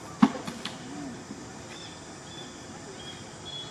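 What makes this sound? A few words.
click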